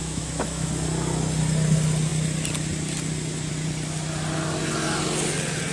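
A motor vehicle engine running steadily nearby with a low, even hum, swelling to its loudest about one and a half seconds in and then easing off slightly.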